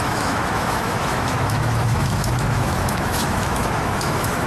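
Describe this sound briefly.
Outdoor ambience while walking.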